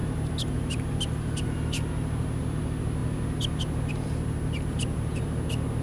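Small birds chirping: short, sharp, high chirps that drop slightly in pitch, in two loose runs. They sit over a steady low hum.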